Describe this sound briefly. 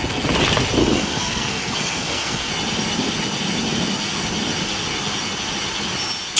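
Steady motorway traffic noise heard from a bicycle riding beneath the road.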